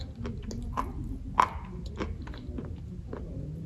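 Close-up chewing of a bitten chunk of glazed edible clay tile, with sharp irregular crunches. The loudest crunch comes about one and a half seconds in.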